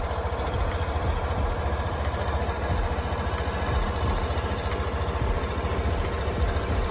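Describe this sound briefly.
Suzuki Burgman 125's single-cylinder four-stroke engine idling steadily.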